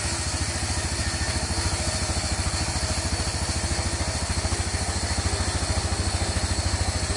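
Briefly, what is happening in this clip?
Diesel engine driving a sawmill's vertical band saw, running steadily without change in pitch or level, while the band-saw blade cuts through a log.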